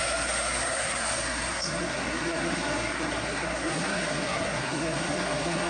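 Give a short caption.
International ProStar semi truck's diesel engine running steadily at idle.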